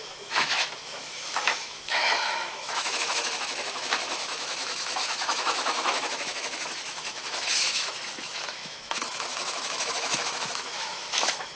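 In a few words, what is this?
pen on paper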